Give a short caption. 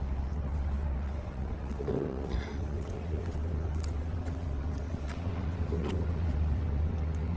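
Steady outdoor background noise: a low rumble with a soft hiss over it and a few faint clicks.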